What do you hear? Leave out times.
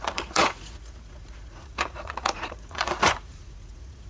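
Clear plastic blister-pack tray crinkling in short bursts as it is handled, with a run of sharp clicks as scissors cut a small accessory free.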